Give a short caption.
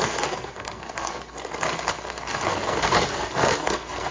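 Plastic bag of Santitas tortilla chips crinkling as it is shaken, with the chips pouring out and clattering into a ceramic bowl in a dense, continuous crackle of small clicks.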